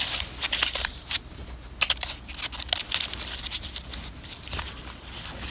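Paper-wrapped penny rolls being rummaged through on cloth: light rustling and crinkling with scattered small clicks and taps.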